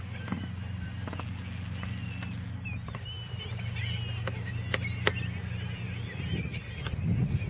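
A large flock of gulls calling, many short overlapping calls throughout, over a steady low hum. A few sharp clicks come about four and a half seconds in, and a low rumble rises near the end.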